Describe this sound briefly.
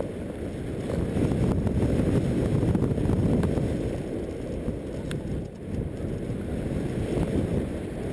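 Off-road mountainboard rolling fast down a rough grass track: a steady rumble of its tyres over the turf mixed with wind buffeting the microphone.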